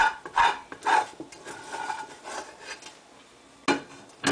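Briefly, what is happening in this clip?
A plastic rice paddle scooping freshly cooked rice out of a pot into a glass bowl.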